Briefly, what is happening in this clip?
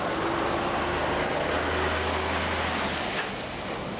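An articulated lorry driving past close by, its diesel engine giving a low drone with a slowly rising tone over a steady rushing noise.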